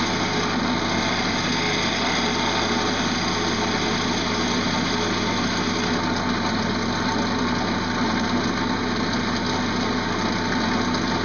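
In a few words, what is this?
wood lathe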